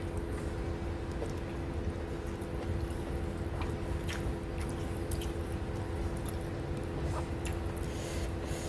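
Close-up eating sounds from eating rice and fish by hand: wet squishing and chewing, with scattered small clicks, over a steady low hum.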